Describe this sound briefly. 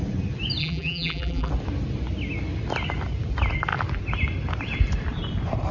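Footsteps on a gravel and dirt path.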